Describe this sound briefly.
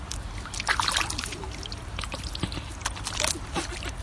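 A kelpie puppy's paws splashing and sloshing in shallow pond water, fairly quiet.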